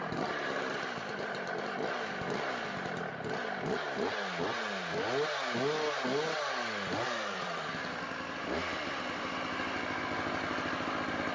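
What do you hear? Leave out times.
Dolmar 133 85cc two-stroke chainsaw engine running out of cut, idling and revved briefly several times.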